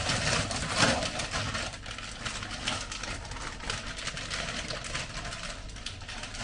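Plastic tortilla package crinkling and rustling as it is opened and handled, a dense crackle loudest in the first second or so, over a steady low hum.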